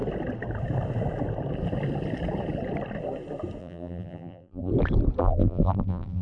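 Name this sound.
sea water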